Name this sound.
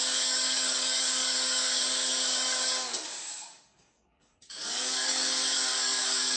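electric motor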